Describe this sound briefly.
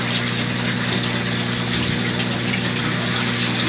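Reef aquarium's pumps and circulating water running steadily: a low hum of several steady tones under an even hiss of moving water.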